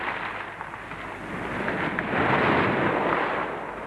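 Sea waves washing in, swelling to a peak about two and a half seconds in and then drawing back, heard on a muffled old off-air radio recording.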